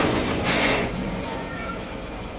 venezia vaporetto linea 2
vaporetto zattere -> palanca